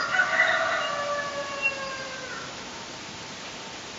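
A rooster crowing once, faintly: one long call that starts at full strength and slides slowly down in pitch as it fades out, about two and a half seconds in all.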